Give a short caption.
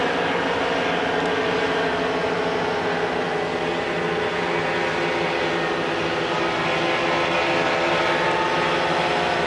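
Paramotor engines of two powered paragliders droning steadily overhead, their pitch drifting slightly as they fly past.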